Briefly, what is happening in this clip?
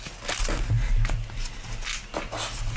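Hockey trading cards handled by hand: soft rustling, sliding and small clicks as cards are flipped and sorted.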